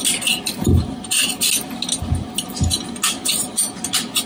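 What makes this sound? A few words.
vegetable peeler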